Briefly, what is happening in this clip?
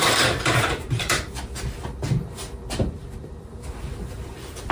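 Rustling and clatter of barber tools, cords and bottles being picked up and set down on a tabletop, in irregular bursts with a few sharp knocks.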